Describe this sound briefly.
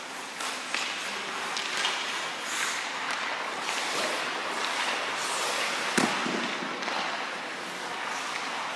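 Ice-rink goalie drill sounds: skate blades scraping the ice, with small clicks and knocks of stick and puck.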